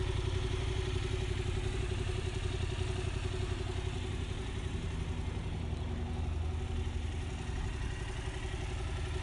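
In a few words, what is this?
motorcycle engine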